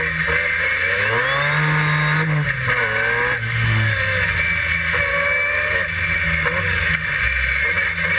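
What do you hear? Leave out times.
Turbocharged Mazda 13B two-rotor rotary engine of an open-wheel hillclimb racer, heard on board at racing pace: the revs climb and fall again and again through the gears.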